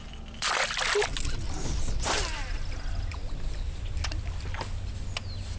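A largemouth bass released over the side of a boat, splashing into the lake about half a second in, followed by water sloshing. A second short rush of noise comes about two seconds in, with a few light clicks after it.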